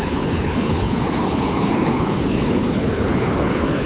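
Wind buffeting the phone's microphone: a steady low rumble with a rapid, uneven flutter.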